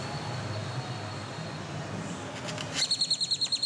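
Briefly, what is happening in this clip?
Birds calling in the open air.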